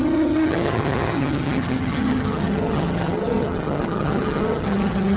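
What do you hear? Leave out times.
Suzuki GSX-R 1000 inline-four motorcycle engine of a kartcross buggy, heard onboard at racing speed. Its pitch rises under acceleration and falls as it slows for corners, several times over.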